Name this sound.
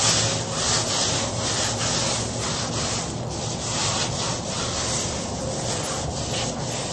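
hand rubbing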